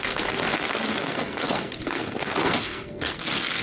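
Plastic bubble wrap crinkling and rustling as it is handled, with a couple of sharper crackles partway through.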